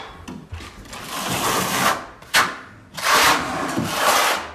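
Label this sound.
trowel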